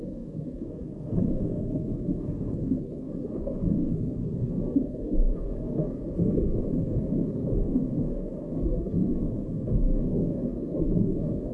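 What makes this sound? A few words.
underwater ambience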